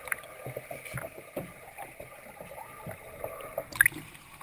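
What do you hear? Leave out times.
Water sloshing and gurgling around a capsized sea kayak as the paddler works the paddle to roll, heard through the bow camera while it is underwater, with a handful of sudden loud splashes.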